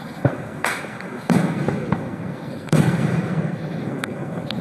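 Fireworks going off: a run of sharp, separate bangs, the loudest about one and two and a half seconds in, with fainter pops between them.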